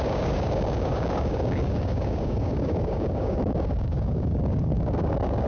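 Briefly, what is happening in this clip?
Gale-force wind buffeting the phone's microphone in a loud, steady rumble, mixed with heavy surf breaking on the shore.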